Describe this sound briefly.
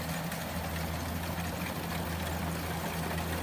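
Kubota crawler combine harvester running as it cuts ripe rice, a steady heavy engine drone with a low pulsing throb.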